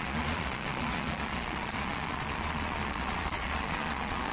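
Jaguar F-Type V8 S's supercharged 5.0-litre V8 running steadily at low revs, a low even hum under a steady hiss, heard from inside the cabin.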